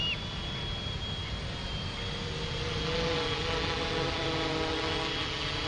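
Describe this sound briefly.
Quadcopter's electric motors and propellers whining steadily in flight, the high-pitched whine wavering in pitch now and then.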